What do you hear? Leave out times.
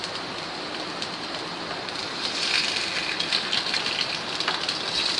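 Aloo tikkis shallow-frying in hot oil in a non-stick pan, a steady sizzle with fine crackling.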